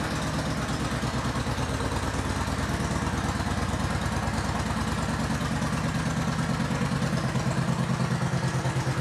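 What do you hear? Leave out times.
Kawasaki Vulcan 1700 Voyager's V-twin engine idling steadily through a Vance & Hines aftermarket exhaust, just after being started.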